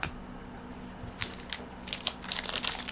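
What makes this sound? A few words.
card pack wrapper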